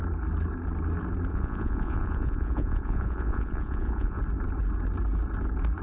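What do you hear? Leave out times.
Wind buffeting the microphone of a camera riding along on a moving bicycle: a loud, steady rumble with a few sharp clicks.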